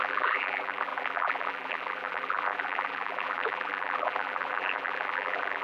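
Steady hiss with scattered clicks and crackles, the surface noise of an old film soundtrack; the sharpest crackle comes about half a second in.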